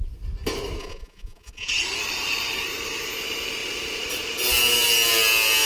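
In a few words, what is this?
angle grinder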